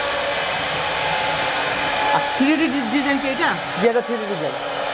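CNC router spindle running steadily as it carves a wooden door panel, giving a continuous high whirring noise.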